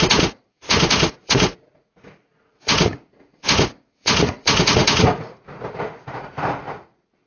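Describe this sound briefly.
Computer keyboard keys being typed in quick clusters, entering a file name.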